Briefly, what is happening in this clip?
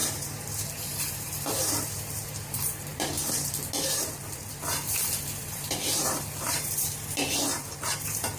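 Metal spoon scraping across a metal kadai and clinking as it scoops fried urad dal into a steel mixer jar.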